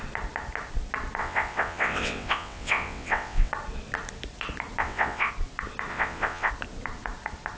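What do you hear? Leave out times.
Fast ASMR mouth sounds.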